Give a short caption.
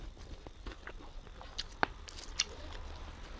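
A bare hand mixing rice with curry on a stainless steel plate: soft squishing with irregular sharp little clicks and taps of fingers against the metal.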